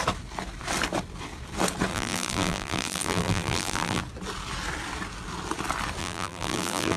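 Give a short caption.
Hands squishing, stretching and pressing slime in a plastic tub, making irregular sticky crackles and pops.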